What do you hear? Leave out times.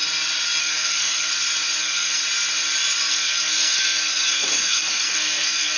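Homemade table saw's electric motor running with its circular blade spinning, a steady whine.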